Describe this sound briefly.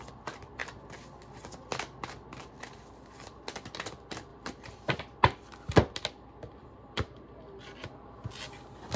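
Tarot cards being shuffled and handled on a wooden desk: irregular clicks and taps of cards and the deck knocking on the desk.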